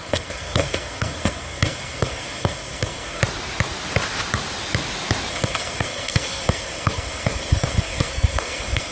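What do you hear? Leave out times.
A football kept up in keepie-uppies, bounced repeatedly off the feet and thighs.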